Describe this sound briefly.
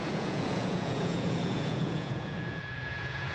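Boeing 747-400's four Rolls-Royce RB211 turbofans at take-off power as the jet rolls down the runway, passes and climbs away.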